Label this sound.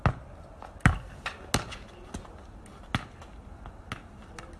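football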